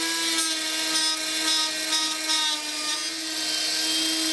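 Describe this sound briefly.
Handheld rotary tool with a spinning disc running with a steady high whine, its pitch sagging and wavering as the disc is pressed onto a rusty steel knife blade.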